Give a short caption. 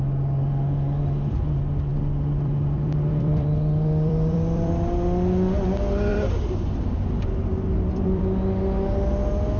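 A Nissan Skyline R33's turbocharged RB25DET straight-six is accelerating hard, heard from inside the cabin.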